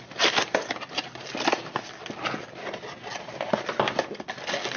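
A small cardboard blind box being torn open by hand: a run of sharp, irregular cracks and scrapes as the glued flap gives way.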